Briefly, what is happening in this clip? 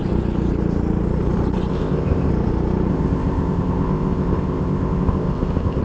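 Go-kart engine running steadily at speed, heard close up from on board the kart as it laps the track.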